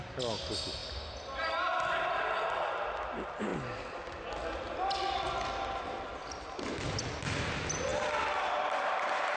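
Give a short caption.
Indoor football match on a hard sports-hall floor: repeated ball kicks and bounces, echoing in the hall, with players calling out to one another and occasional short squeaks.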